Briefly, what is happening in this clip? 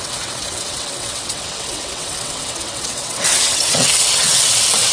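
Chopped onions and tomatoes sizzling in oil in a frying pan, with turmeric and berbere spice stirred in, a steady crackling hiss.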